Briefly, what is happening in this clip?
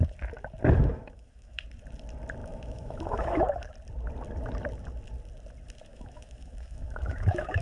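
Muffled underwater water noise from a submerged action camera.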